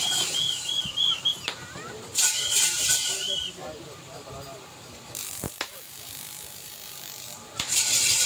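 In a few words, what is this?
whistle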